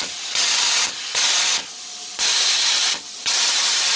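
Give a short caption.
Velt Cut 60 plasma cutter's contact-start torch cutting steel: the arc hisses loudly in about six bursts, cutting out and restarting each time with a faint click.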